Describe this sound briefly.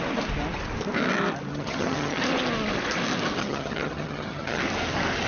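Penguins calling in short, repeated, bending cries over splashing water and surf as a group of Adélie penguins dives off the shore.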